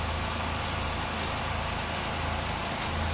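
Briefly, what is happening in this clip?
Steady machinery noise of a tomato processing line, from conveyors and motors.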